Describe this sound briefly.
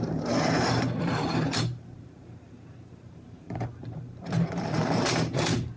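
3D-printed plastic magnetic construction pieces clicking and clacking as they snap together and are set down on a desk, with irregular sharp clicks and a few longer stretches of pieces sliding and rubbing.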